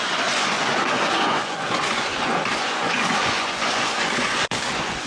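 Dog sled runners hissing and scraping over packed snow as the team of sled dogs pulls the sled along, with scattered crunches.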